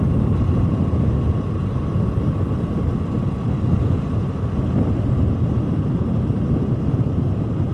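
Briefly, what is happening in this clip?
Motorcycle ridden at a steady speed on an open road: the engine runs evenly under a loud, steady rush of wind noise on the microphone, with a faint steady whine above it.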